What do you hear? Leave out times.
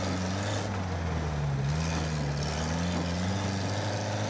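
Lifted 4x4 pickup truck's engine working under load as the truck crawls through snowy mud ruts, its revs rising and falling several times with the throttle.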